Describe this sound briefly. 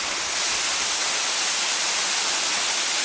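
A small waterfall pouring over rock into a pool, with the stream rushing among boulders below: a steady, unbroken hiss of falling and running water.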